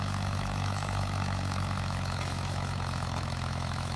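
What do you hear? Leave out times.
Modified Ford 3600 tractor's engine running steadily under load while pulling a loaded trailer, its pitch shifting a little now and then.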